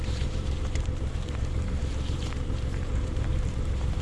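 Steady low wind rumble on the microphone, with a few faint scattered crackles.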